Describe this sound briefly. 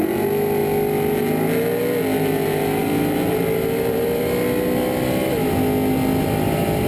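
Drag-race Ford Mustang's engine running loud and steady at the starting line.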